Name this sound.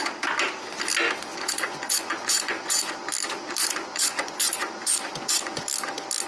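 ratchet wrench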